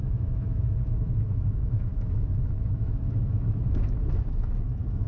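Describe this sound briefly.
Car driving slowly on a rough village lane, heard from inside the cabin: a steady low rumble of engine and tyres, with scattered faint ticks and rattles.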